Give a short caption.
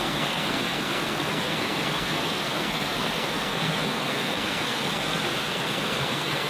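Steady, even rushing of falling water, a waterfall's continuous roar with no change in level.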